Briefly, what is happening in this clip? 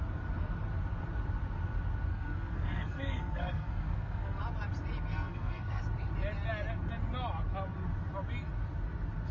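Steady low road and wind rumble inside a car cabin at highway speed, about 135 km/h, with a man's voice speaking in short snatches over it.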